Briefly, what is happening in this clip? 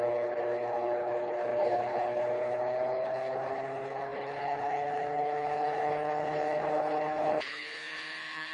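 Two-stroke automatic scooter engine running hard under acceleration, a steady drone slowly rising in pitch.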